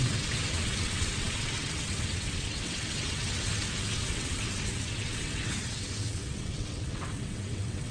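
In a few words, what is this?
frying pan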